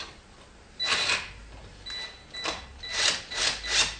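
A run of short scraping or clicking strokes from hand work on the motorcycle's front fork. They begin about half a second in and come faster toward the end, at about three a second.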